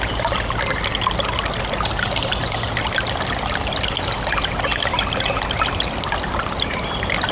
The sound of a stream flowing out of a spring near Voronino is heard. You can also hear the singing of birds and cars passing nearby.
Recorded on Zoom H2n
Центральный федеральный округ, Россия, 25 April 2021, 19:26